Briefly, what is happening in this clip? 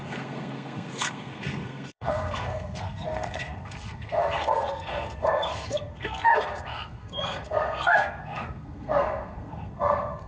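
Dogs barking and yipping.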